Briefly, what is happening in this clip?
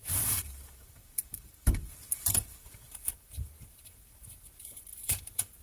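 Handling noise from a laptop cooling fan being lifted off a motherboard: rustling and scraping of plastic and metal parts, broken by several sharp clicks and taps.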